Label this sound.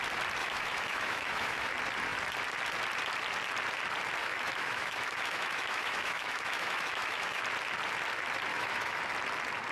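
audience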